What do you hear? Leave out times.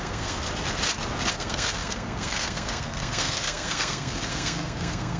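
Knife crunching and scraping through a durian's spiky husk in repeated rough, irregular strokes, over a steady low hum.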